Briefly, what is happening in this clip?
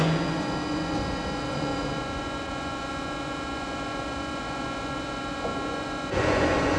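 Weingaertner Vario rotor lathe machining a progressive cavity pump rotor: a steady electric hum with several constant whining tones.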